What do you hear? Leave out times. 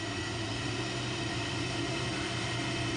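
Ideal Mexico HE30 gas boiler running just after switch-on.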